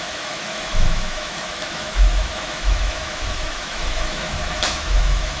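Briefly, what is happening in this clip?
Steady hiss from a pot heating on an electric hot plate, with a few soft knocks scattered through it.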